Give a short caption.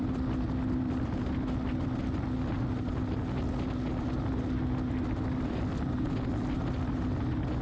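Suzuki Raider 150 Fi motorcycle engine running at highway cruising speed under heavy wind rush on the microphone.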